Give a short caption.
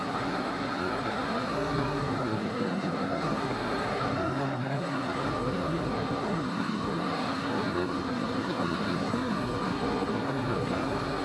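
Electric motor and propeller of a Phoenix 2000 RC motor glider whining steadily in flight, heard from the model's onboard camera over loud rushing wind.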